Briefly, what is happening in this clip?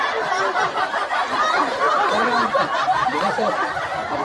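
Several children's voices talking over one another with snickering and laughter, a steady babble.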